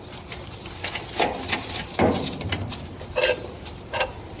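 Small nuts being handled and threaded by hand onto studs on a lathe compound's mounting ring: scattered light metallic clicks and clinks, a couple with a short ring.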